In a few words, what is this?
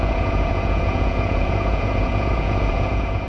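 snowblower tractor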